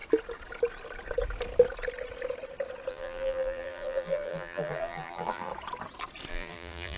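Spring water pouring and trickling, with a steady ringing note that climbs slightly and fades about five seconds in.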